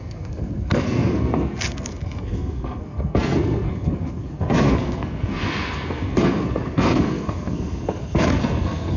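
Fireworks exploding in the neighbourhood: about six sharp bangs a second or two apart, each trailing off in an echo.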